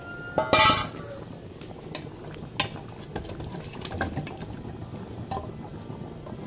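Cassava pieces being put into an open aluminium pressure-cooker pot of cooking meat. A loud cluster of metal clanks and knocks against the pot comes about half a second in, followed by a few lighter clicks.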